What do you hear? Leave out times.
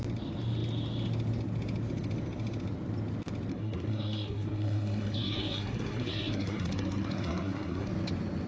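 Steady low engine hum and road rumble of a moving car, heard from inside the cabin.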